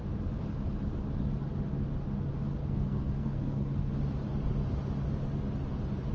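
Steady low drone of the Sakurajima car ferry's diesel engines as it passes, slightly stronger midway, over a wash of wind and water noise.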